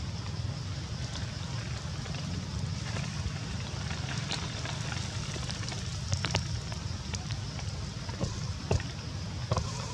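Wind rumbling against the microphone, with scattered small clicks and ticks, a few sharper ones in the second half.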